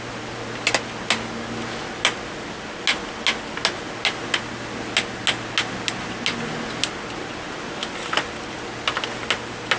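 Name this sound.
laptop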